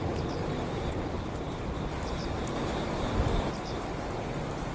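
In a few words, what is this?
electric locomotive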